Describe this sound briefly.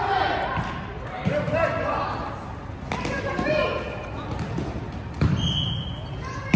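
Players shouting during an indoor soccer game, voices echoing in a large gym hall, with ball kicks and thuds on the court floor.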